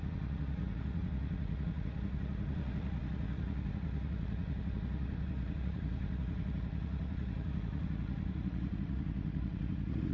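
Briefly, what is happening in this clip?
Yamaha MT-10's crossplane inline-four engine running at a steady, unchanging pitch.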